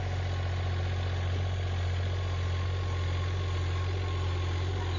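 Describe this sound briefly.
MCM MS30 mini skid steer's engine running steadily with a deep hum.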